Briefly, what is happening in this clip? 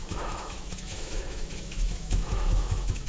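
A fan brush dabbing dark paint onto watercolor paper, a quick irregular run of soft taps as the foliage is stippled.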